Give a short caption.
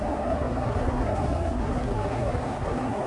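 Steady low rumble of road and wind noise from a car driving along, heard from inside the car.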